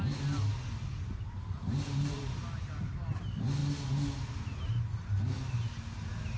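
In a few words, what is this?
vehicle engine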